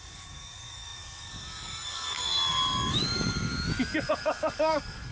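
Electric motor and propeller of a Flite Test Freedom Fox RC plane flying past slowly, a steady high whine that steps up in pitch about halfway through as the throttle is opened. Wind buffets the microphone with a low rumble throughout.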